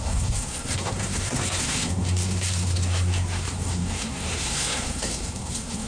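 Rustling and crackling of footsteps through grass and mulch, with handling noise from a handheld camera, over a low steady hum.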